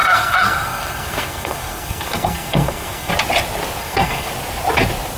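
A crow cawing, the last few caws of a quick run in the first half second. Then scattered sharp knocks and taps, the loudest about four seconds in, from window trim being fitted by hand on a wooden cabin wall.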